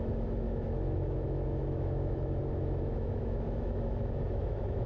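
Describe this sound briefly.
Motorcycle engine running steadily while riding.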